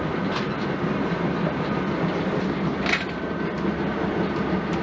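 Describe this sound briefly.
A boat's engine running steadily with a low hum, heard on deck as the boat manoeuvres at the dock. Several sharp knocks or clanks are scattered through.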